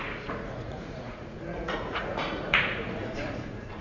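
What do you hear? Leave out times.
Billiard hall background: low voices with scattered short clicks and knocks.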